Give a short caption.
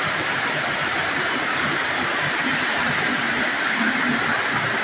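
Several Lionel O-gauge toy trains running at once on three-rail track, including a 2006 Polar Express set: a steady whirring noise of their motors and wheels on the rails.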